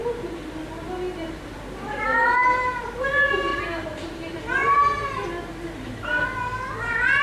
Rue Alkadira, Asilah, Morocco - Cats wailing
Two cats crying, one cat was up high on a wall the other (smaller cat) on the ground level near to where I stood.
(Recorded with a Zoom H5 and Soundman OKM I Solo)